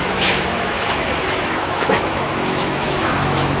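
Steady hiss and low hum of a running fan, with a few faint knocks and rustles of handling.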